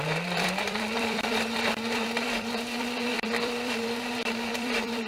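Breville countertop blender running, blending fruit and juice into a smoothie. The motor's pitch climbs over the first second, holds steady, then starts to wind down near the end.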